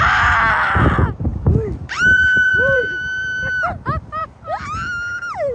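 Young girls screaming on a Slingshot reverse-bungee ride: a rough, breathy shriek at the start, then a long high-pitched scream held steady for nearly two seconds, and a second scream near the end that rises and then holds.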